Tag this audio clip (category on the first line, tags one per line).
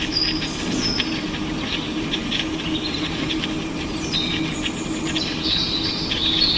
Soundscapes > Nature
alice-holt-forest
soundscape
Dendrophone
artistic-intervention
sound-installation
modified-soundscape
data-to-sound
natural-soundscape
raspberry-pi
phenological-recording
weather-data
field-recording
nature